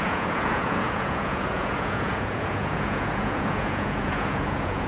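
Boeing 747-400F's four turbofan engines running at low, steady thrust, heard from across the airfield as an even rushing jet noise.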